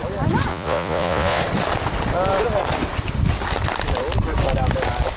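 Indistinct voices of people talking, mixed with irregular clicks and knocks of footsteps and rustling through dry scrub brush.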